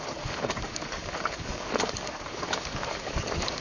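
Fat tyres of a full-suspension electric recumbent trike rolling fast downhill over a rocky gravel trail, with an irregular run of knocks and rattles as it bounces over the rocks. The tyres are pumped fairly hard, especially the front, which makes the ride bouncy.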